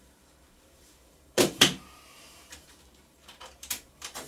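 Hard plastic knocks and clicks from a laser printer's drum unit and toner cartridge as it is lifted out of the printer and put down. There are two sharp knocks close together a little over one and a half seconds in, then a few lighter clicks.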